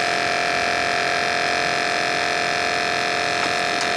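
Steady electric hum of a small motor, even in level throughout, with two faint ticks about three and a half and four seconds in.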